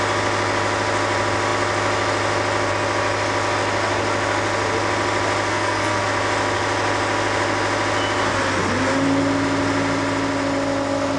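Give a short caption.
A large engine running steadily.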